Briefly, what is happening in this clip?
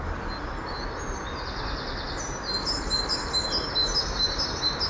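A small songbird singing in two long bouts of varied high chirps and trills, each trailing off into a run of short repeated notes, over a steady low background rumble and hiss.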